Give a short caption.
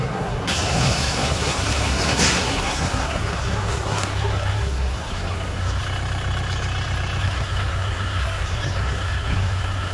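Kubota M6040 tractor's diesel engine running as the tractor moves across the ground.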